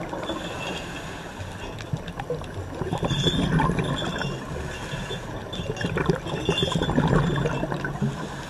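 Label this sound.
scuba regulator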